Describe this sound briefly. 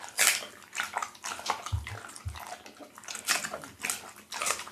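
Pit bull chewing raw duck head close to the microphone.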